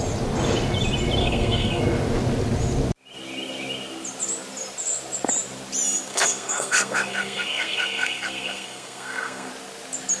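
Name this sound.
birds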